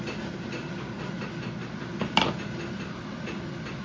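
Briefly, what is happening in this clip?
Light taps and clinks as cubes of bread are tipped from a bowl into a metal baking pan of onions in broth and pushed about with a wooden spoon.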